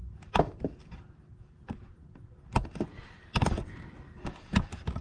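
A handful of irregular knocks and clunks, about six spread over several seconds, from handling on or around the truck's front end.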